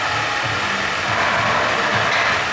berlin, friedelstraße: vor kulturverein kinski - the city, the country & me: ventilation of kinski bar
ventilation of kinski bar
the city, the country & me: october 27, 2012